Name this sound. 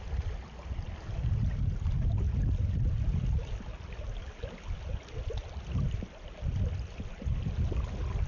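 creek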